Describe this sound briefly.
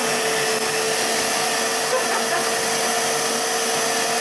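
Titan TTB350VAC 1300 W wet and dry vacuum cleaner running steadily with a motor whine while its floor head is pushed over a carpet rug, picking up fluff and dirt.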